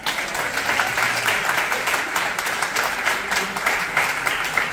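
An audience applauding: a dense round of many hands clapping that breaks out right at the start and keeps going steadily.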